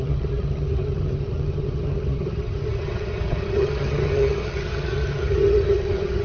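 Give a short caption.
A car engine running at a slow crawl: a steady low rumble with a held tone that wavers slightly in pitch.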